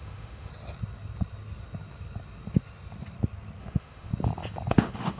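Footsteps on grass, dull thuds at a walking pace, with a quicker cluster of thumps and rustling near the end. A steady high-pitched hum runs underneath.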